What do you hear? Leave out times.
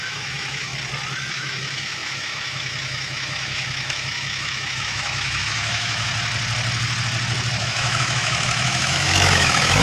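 Six-wheel dump truck's diesel engine running as it manoeuvres closer, growing louder.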